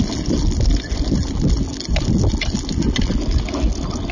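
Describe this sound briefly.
Shea butter sizzling on a fire-heated flat stone slab while a wooden spatula spreads it, scraping and tapping on the rock in short clicks.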